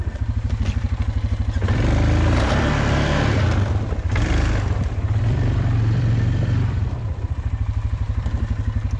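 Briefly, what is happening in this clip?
Off-road vehicle's engine running and revving up and down as it drives the trail.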